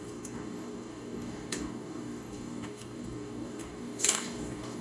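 Someone eating soup with a spoon: a few faint spoon clicks against the bowl, then a short slurp about four seconds in, over a steady low hum.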